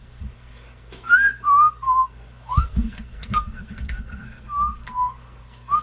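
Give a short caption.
A person whistling idly.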